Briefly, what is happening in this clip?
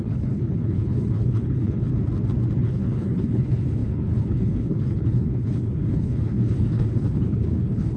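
Cabin noise of a Boeing 737-800 in the climb after takeoff: a steady low rumble of its CFM56 turbofan engines and airflow, heard from a window seat, with no change in pitch or level.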